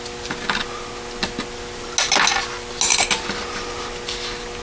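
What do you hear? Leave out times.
Metal carburetor parts and screwdrivers being handled and set down on a workbench: scattered clicks, clinks and taps, a few louder than the rest, over a faint steady hum.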